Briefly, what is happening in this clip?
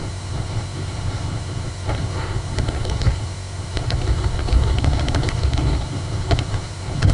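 Typing on a computer keyboard.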